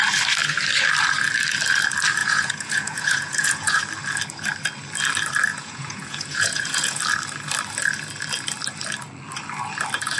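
Fishing reel clicking and whirring without a break while a hooked grass carp is played, the drag and gears ratcheting under the pull of the fish, with short pauses about five and nine seconds in.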